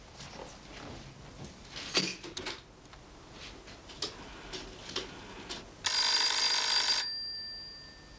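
Desk telephone bell ringing once for about a second, then dying away. Before it, a few light clicks and knocks.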